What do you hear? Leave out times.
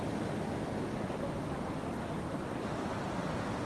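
Steady wind noise buffeting the microphone, with the wash of surf on the beach behind it.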